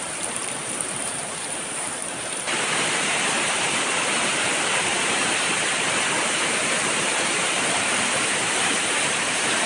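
Pork belly sizzling and spitting on a hot stone slab over a wood fire. About two and a half seconds in, it cuts to the louder, steady rush of a fast river pouring over rocks in rapids.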